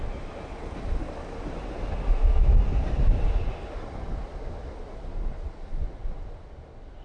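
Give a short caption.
Siemens Nexas electric multiple unit pulling away from the platform: a steady traction-motor whine that rises in pitch as it gathers speed, over the rumble of wheels on rail.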